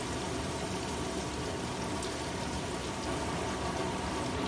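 Bell pepper pieces frying in oil in a wok: a faint, steady sizzle.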